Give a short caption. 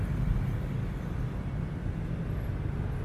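City street traffic: cars and other motor vehicles running past in a steady low rumble.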